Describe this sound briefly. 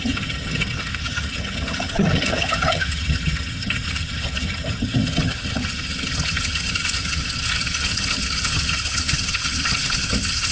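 Steady underwater crackle, a dense fizz of tiny clicks, picked up through an action camera's waterproof housing, with a couple of sharper knocks.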